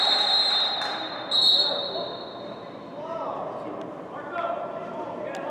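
Referee's whistle blown twice, a shorter blast at the start and a stronger one about a second in, over shouting voices; the whistle stops play for a foul that earns a card.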